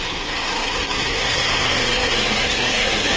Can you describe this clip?
Sound effects > Other mechanisms, engines, machines
clip auto (13)
Description (Car) "Car Idling: whirring fans, moving pistons, steady but faint exhaust hum. Close-range audio captured from multiple perspectives (front, back, sides) to ensure clarity. Recorded with a OnePlus Nord 3 in a residential driveway in Klaukkala. The car recorded was a Toyota Avensis 2010."
Auto, Avensis, Toyota